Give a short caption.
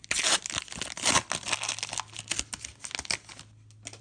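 A trading-card pack wrapper being torn open and crinkled in the hands.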